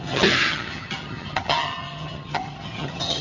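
Metal gong of a festival float band struck in rhythm: sharp strikes that ring briefly, two of them about a second apart in the second half. A short hissing burst comes about half a second in.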